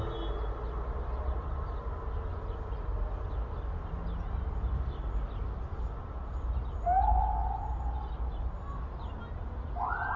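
A siren sounds twice over a steady low rumble: a short steady tone about six and a half seconds in, lasting about a second, then near the end a second tone that quickly rises in pitch and holds. Birds chirp faintly throughout.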